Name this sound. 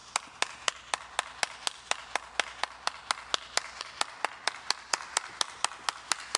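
hand clapping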